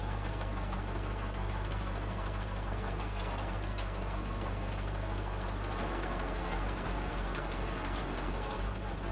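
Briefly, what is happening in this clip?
Diesel engine of a truck-mounted crane running steadily while it lifts a truck cab.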